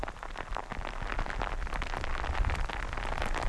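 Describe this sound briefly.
Heavy rain pattering on the pond and bank: a dense, steady stream of fine drop taps over a low rumble.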